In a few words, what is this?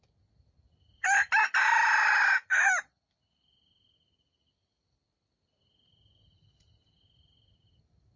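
rooster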